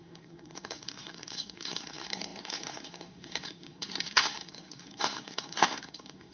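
Wrapper of a baseball card pack crinkling and tearing as the pack is opened, with a few sharp, loud crackles in the second half.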